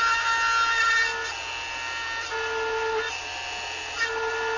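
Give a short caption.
Small high-speed power-tool motor spinning a center drill into a steel workpiece.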